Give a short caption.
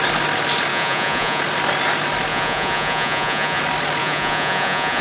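Heavy truck's diesel engine running steadily at low speed as the tractor unit tows a low-loader trailer around a tight corner, under a steady hiss with a faint thin high tone throughout.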